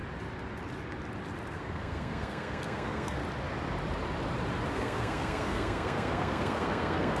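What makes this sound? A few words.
waterfall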